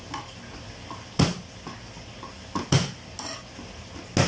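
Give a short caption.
Chef's knife chopping garlic cloves on a plastic cutting board, the blade knocking on the board.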